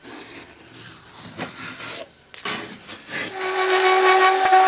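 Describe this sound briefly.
Small handling knocks and rustles of a plywood box being pressed and taped.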